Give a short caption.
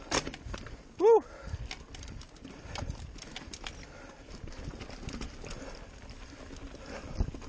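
Mountain bike clattering over a rocky trail: a steady run of knocks and rattles from the bike.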